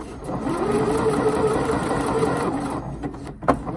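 Janome 1030MX computerized sewing machine stitching the second side of a four-step buttonhole: the motor speeds up about half a second in, runs at a steady pitch and slows to a stop about two and a half seconds in. A sharp click follows near the end.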